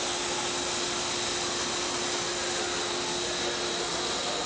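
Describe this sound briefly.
Spindle of a Daewoo DMV 3016 vertical machining center running at speed under an MDI command: a steady whine over a mechanical hum.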